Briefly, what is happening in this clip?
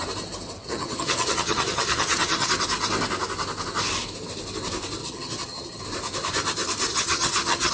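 Pencil held nearly flat shading on paper.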